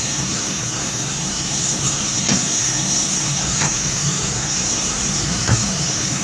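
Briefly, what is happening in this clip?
Steady machinery hum with a high hiss inside the operator's cab of a 12-ton jib crane at work loading sand, broken by about four sharp clicks or knocks.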